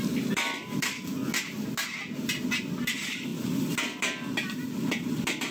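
Metal spatula striking and scraping a large steel wok during stir-frying: a quick, irregular run of metallic clanks that starts about half a second in, over a steady low rumble.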